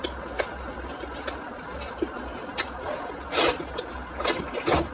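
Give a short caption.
Close-up slurping and chewing of hot and sour noodles in broth.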